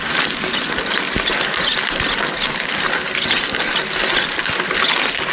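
Bicycle freewheel hub ticking as the bike coasts, over the crunch of tyres rolling on a gravel logging road, with scattered sharp clicks throughout.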